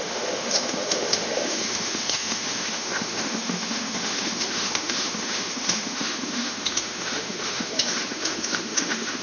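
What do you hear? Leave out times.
Shrimp patties deep-frying in oil in a kadai over a low gas flame.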